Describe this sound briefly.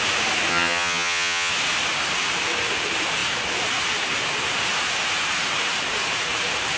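A long string of Chinese firecrackers going off in a dense, continuous rattle of bangs.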